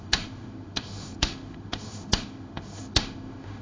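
Chalk striking and drawing across a chalkboard as grid lines are ruled: a series of sharp clicks, about two a second, some louder than others.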